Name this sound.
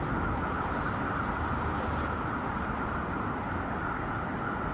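siren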